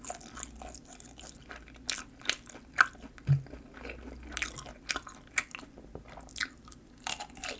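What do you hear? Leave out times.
Person biting and chewing snappy-casing sausages: a steady run of irregular crisp snaps and wet chewing clicks.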